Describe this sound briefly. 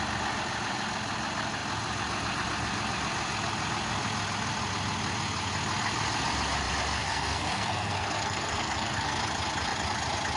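Heavy diesel engine of a 1962 Magirus-Deutz hose-laying fire truck running steadily at low speed as the truck creeps forward.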